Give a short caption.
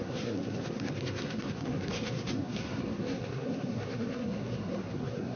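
Watercolor brush stroking across textured watercolor paper: a run of soft, short scratchy strokes over a steady low hum.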